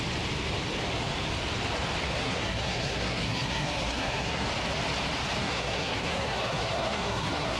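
A small stream running over rocks, giving a steady, even rush of water.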